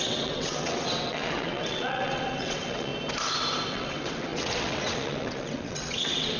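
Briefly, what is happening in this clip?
Épée bout footwork: irregular stamps and thuds of fencers' feet on the piste, with short metallic pings and clinks of blades, over a general murmur of voices in a large hall.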